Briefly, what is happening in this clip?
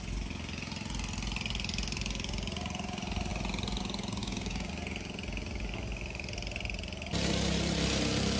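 A motor engine running steadily.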